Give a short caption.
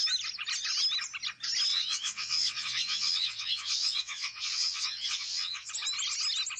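Dense, continuous chorus of many small songbirds chirping and twittering over one another, a bird-lure (pikat) track meant to draw small birds in, mixing bulbul calls such as yellow-vented bulbul (trucuk) and sooty-headed bulbul (kutilang).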